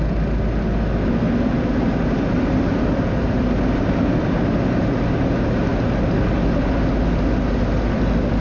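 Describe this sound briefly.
Off-road vehicle engine running steadily under load while driving, a continuous low drone with tyres on packed snow.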